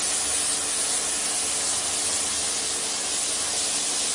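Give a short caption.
Kärcher electric pressure washer running steadily, its high-pressure jet hissing loudly as it blasts a patio chair, with the motor and pump humming underneath.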